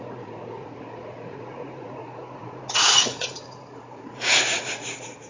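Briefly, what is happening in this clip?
Bathroom sink faucet running in short spurts.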